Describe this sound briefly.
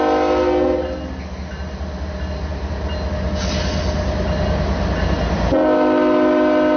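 A freight train's multi-chime horn blowing.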